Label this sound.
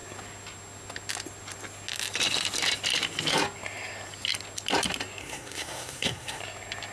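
Lego bricks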